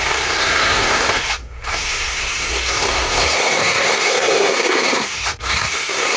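Hyoja 21 V cordless electric chainsaw with an 8-inch bar running and cutting through green sapling wood: a steady motor whine that drops out briefly twice, about one and a half and five and a half seconds in, and picks back up.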